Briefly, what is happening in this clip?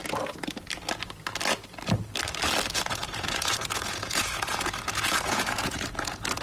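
Trading card pack wrappers being torn open and crinkled, with cards handled, in a run of irregular crackles and rustles.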